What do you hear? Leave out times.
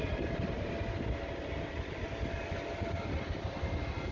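Wind buffeting the microphone outdoors: an uneven low rumble with gusty fluctuations, over a faint steady hum.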